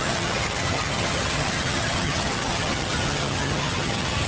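Steady hiss of sea surf breaking on the beach. Wind buffets the microphone in low thumps, the strongest about two seconds in.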